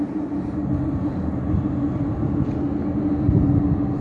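Steady drone of a ferry's machinery heard on its open deck: a constant hum over a low, uneven rumble. A brief low bump about three and a half seconds in.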